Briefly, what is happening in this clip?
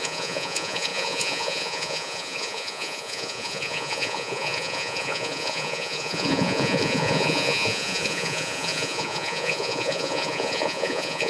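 Underwater sound of a scuba diver's regulator.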